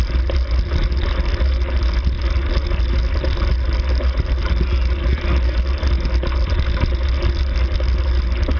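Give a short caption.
Off-road motorbike engine running at a steady speed along a rough track, with heavy wind rumble on the microphone.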